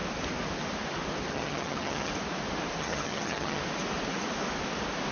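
River water rushing steadily, an even, unbroken roar of flowing water.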